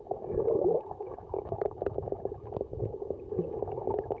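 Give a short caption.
Muffled underwater sound picked up by a camera held below the surface: swelling, gurgling water movement with scattered sharp clicks.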